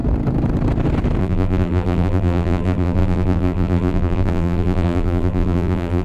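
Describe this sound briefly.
Harley-Davidson Sportster's V-twin engine running steadily under way, heard from the handlebars, with wind rushing over the microphone.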